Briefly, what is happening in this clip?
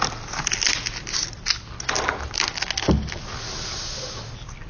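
Sulphur-crested cockatoo biting and crunching popcorn with its beak: irregular clusters of small crackling crunches, with the paper coffee filter holding the popcorn crinkling.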